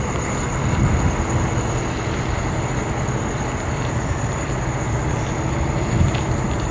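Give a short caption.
Semi-truck diesel engine running at low speed while the tractor-trailer manoeuvres slowly, a steady low rumble.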